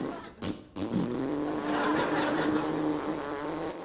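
A man making a long buzzing raspberry through pursed lips. It breaks off briefly about half a second in, then resumes as a steady drone held to the end.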